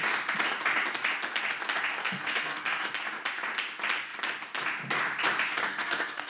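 A small group applauding, many pairs of hands clapping together, dying away near the end.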